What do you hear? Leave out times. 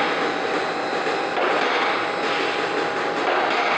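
Hunter scissor lift raising a car: a steady hum from the lift's drive.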